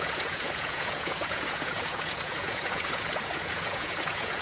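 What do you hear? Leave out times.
A small stream of water running and splashing over rocks: a steady, even rush without breaks.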